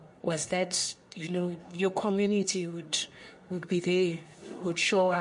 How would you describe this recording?
Sharon Sithole, working in the advocacy office of Radio Dialogue, tells how the women participate in the community radio’s activities locally.